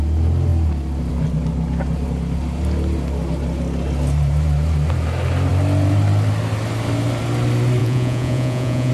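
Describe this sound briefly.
Porsche Carrera GT's straight-piped 5.7-litre V10 running at low revs as the car moves off slowly, a deep steady drone that shifts in pitch a couple of times.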